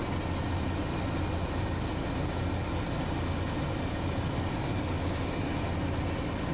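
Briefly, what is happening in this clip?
Sinotruk HOWO 371 truck's diesel engine idling steadily with a low hum, under the even rush of the cab's air-conditioning blower fan running on auto. The blower works again now that the defective fan controller has been replaced.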